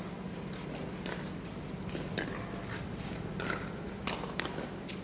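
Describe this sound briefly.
Pickleballs popping off hard paddles on the surrounding courts.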